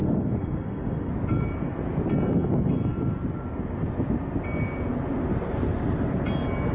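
Bell buoy's bell ringing in about six uneven strikes as the buoy rocks on the waves, each strike a clear metallic ring that fades quickly. Under it, a loud steady low rumble.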